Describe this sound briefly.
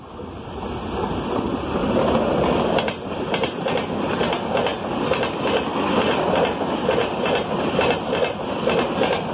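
SBC–MAS Double Decker Express passing at speed: a short horn blast.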